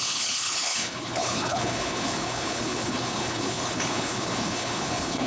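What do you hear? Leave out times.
Fadal VMC-4020FX vertical machining center's dual-arm side-mount tool changer making two tool changes.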